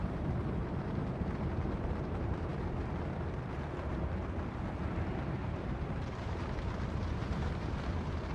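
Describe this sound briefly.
Strong wind buffeting the microphone over the steady rush of rough surf breaking on a sandy beach.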